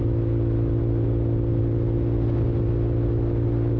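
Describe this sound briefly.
150cc Super Hornet automatic motorcycle's engine running at a steady cruising speed, its drone holding one unchanging pitch, with road and wind noise underneath.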